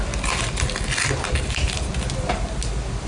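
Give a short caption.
Paper and sticky tape crinkling and crackling as hands handle and peel homemade paper stickers.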